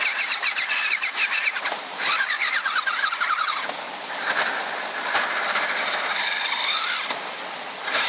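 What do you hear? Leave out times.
Electric motor and gearbox of a converted Radio Shack Off Roader RC crawler whining, the pitch rising and falling with the throttle and cutting out and resuming several times. Sharp clicks and knocks come through as the truck climbs over rocks.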